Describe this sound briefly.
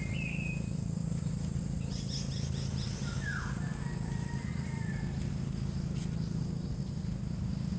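A steady high-pitched insect drone.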